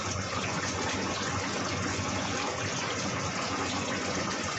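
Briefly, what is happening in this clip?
Chicken curry gravy simmering in an aluminium kadai, bubbling and popping steadily.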